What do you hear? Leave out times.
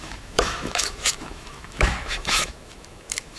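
Hatchet chopping into a split firewood log.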